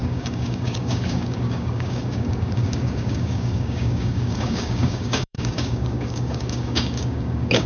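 Soft, irregular clicking and pattering from baby bobcats feeding, over a steady low hum. The sound drops out for an instant about two-thirds of the way through.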